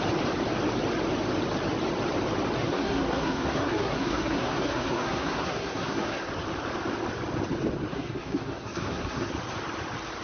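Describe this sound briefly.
Car tyres ploughing through deep floodwater: a continuous rush and splash of water thrown up by the front wheel, with the engine held at a steady hum in first gear underneath.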